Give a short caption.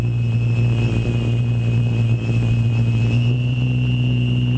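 Multirotor drone's electric motors and propellers running in flight, heard from the onboard camera: a steady buzzing hum with a thin high whine.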